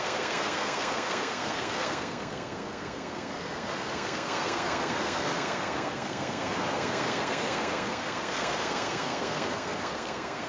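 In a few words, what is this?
ocean waves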